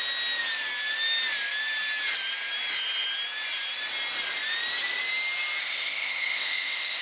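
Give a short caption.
Circular saw running at full speed with a steady high motor whine.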